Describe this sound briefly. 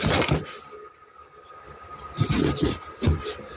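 A cardboard shipping box being handled and shifted about: several dull knocks and scuffs of cardboard.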